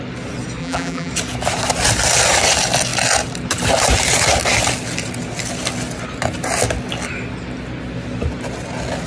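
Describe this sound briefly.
Shaved ice crunching.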